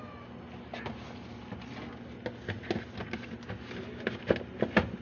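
Scattered light clicks and knocks of food packages and containers being handled and moved about in an open fridge, over a steady low hum.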